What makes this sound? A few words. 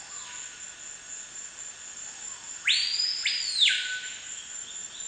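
insects and bird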